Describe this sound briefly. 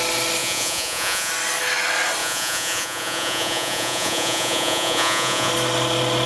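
Metal-spinning lathe running, with the forming roller rubbing against the spinning sheet-metal bell: a steady machine hum with several steady tones under a scraping rub.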